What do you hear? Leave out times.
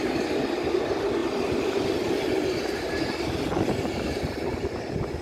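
Belgian electric multiple unit passing close by.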